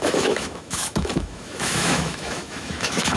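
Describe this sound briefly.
Handling noise from hardback sketchbooks being set down and moved about on a carpet. There are scattered soft knocks and clicks, with brief brushing and rustling swishes between them.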